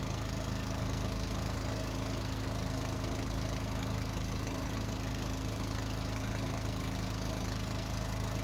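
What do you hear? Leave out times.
Drain jetter's engine and high-pressure pump running steadily at constant speed while the hose jets water down a blocked drain.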